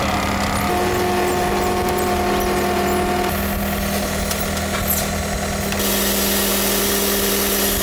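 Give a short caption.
Diesel engine of a John Deere 325G compact track loader running steadily while it carries a load on its pallet forks. The engine note jumps to a slightly different pitch a few times.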